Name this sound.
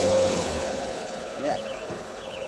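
car engine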